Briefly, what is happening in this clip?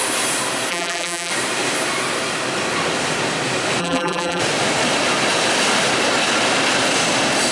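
Freight cars of a mixed manifest train rolling across a steel truss bridge: a steady, loud rumble and clatter of wheels on rail, with thin high wheel squeals at times.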